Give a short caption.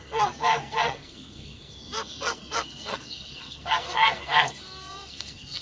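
Flock of domestic geese honking in short runs of two to four honks.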